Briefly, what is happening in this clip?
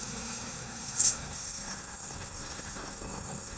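Flyback-transformer high-voltage supply driving a wire Jacob's ladder.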